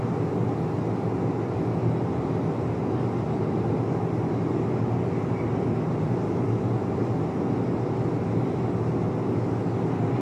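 Steady low rumbling background noise, even and unbroken, with no speech.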